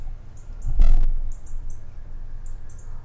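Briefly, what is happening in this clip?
Outdoor ambience: a steady low wind rumble on the microphone and a run of short, high, irregularly spaced chirps.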